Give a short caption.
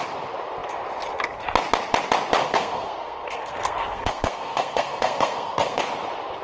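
Handgun fired in rapid pairs and fast strings of shots, with short breaks between the strings, a couple of dozen shots in all.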